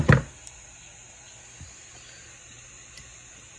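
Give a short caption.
Scattered knocks and taps of metal pliers and small jars on a wooden workbench while jig heads are dipped in powder paint. There is a single sharp knock, a short soft hiss, a short cluster of knocks, and later a quick run of several taps.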